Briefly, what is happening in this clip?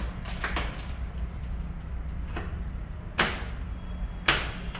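Plastic packaging film being handled and pulled on a new air cooler.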